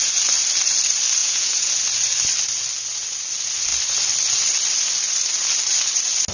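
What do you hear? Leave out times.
Chicken thighs frying skin-side down on a hot griddle: a steady sizzle.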